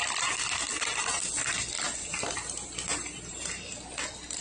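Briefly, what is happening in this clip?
A sabudana (sago) papad deep-frying in piping-hot oil in an iron kadhai.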